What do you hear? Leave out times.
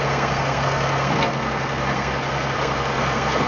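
Ford backhoe's diesel engine running steadily, its pitch and load shifting slightly as the arms work.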